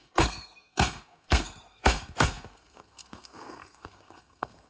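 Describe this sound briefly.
Rapid handgun fire in an IPSC practical shooting stage: about twenty sharp shots, many in quick pairs.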